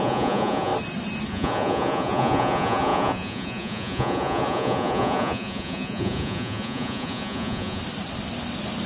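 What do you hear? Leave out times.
A 300 W hybrid laser cutter hisses steadily and high, with its air blowing at the cutting head.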